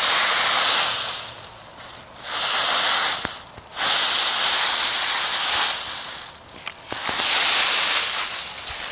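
Dry autumn leaves rustling as a small puppy leaps and burrows through a leaf pile, in four bursts of one to two seconds with short lulls between.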